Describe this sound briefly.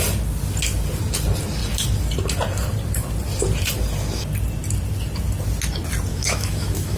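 Close-miked chewing of fried rice, with scattered short wet mouth clicks and smacks.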